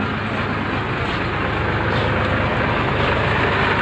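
A heavy vehicle engine running steadily, getting louder toward the end.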